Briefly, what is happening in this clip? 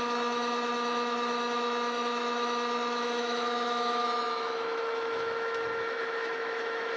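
Metal lathe running, a steady hum of several tones, while the cutting tool turns down the teeth of a change-gear blank, adding a high cutting hiss.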